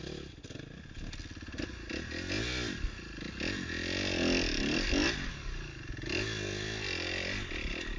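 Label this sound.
motorcycle engine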